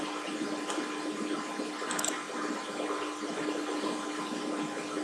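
Steady background hiss with a constant low hum, and a couple of faint clicks about one and two seconds in.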